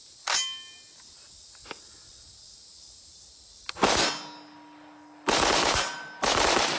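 AR-15 rifle with an 18-inch .223 Wylde upper and an echo (binary) trigger: a sharp metallic clack about half a second in as the action is worked after a failure to feed, then a single shot about three and a half seconds in, followed by three quick strings of rapid fire, the trigger firing on both pull and release.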